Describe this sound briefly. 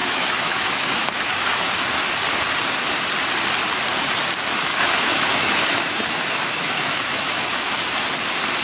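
Steady rain falling on trees and a wet platform, an even hiss.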